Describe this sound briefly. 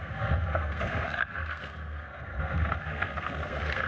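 Strong wind buffeting a deck-mounted camera microphone as a Laser dinghy surfs downwind in 22–29 knots, a constant low rumble over the rush and hiss of water along the hull, with frequent splashes of spray hitting the deck.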